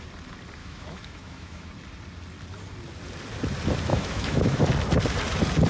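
Low rumble of a car driving on a wet, potholed road. About three and a half seconds in, wind starts buffeting the microphone in irregular loud thumps.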